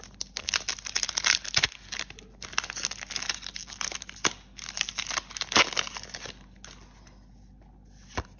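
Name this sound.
card pack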